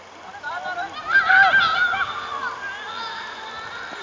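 Children's high-pitched shouts on a football pitch, several voices calling over one another. They are loudest from about one to two seconds in, then trail off into lighter calls.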